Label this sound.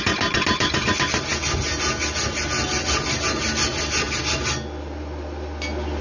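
wire brush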